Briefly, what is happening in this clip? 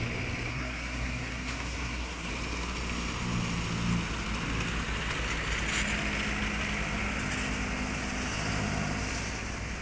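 A medium cargo truck driving slowly past.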